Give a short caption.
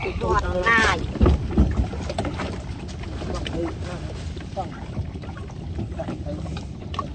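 A few short bursts of women's talk over a low steady rumble as two wooden boats lie alongside each other.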